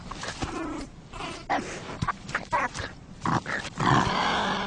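Wolverine vocalizing: a run of short, rough calls, then a longer, louder call from about three and a half seconds in that fades near the end.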